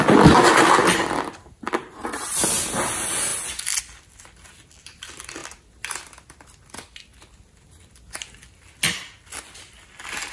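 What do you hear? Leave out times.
Sequins being squeezed out of rubber balloons onto slime: crinkling, rattling rustle with small crackles.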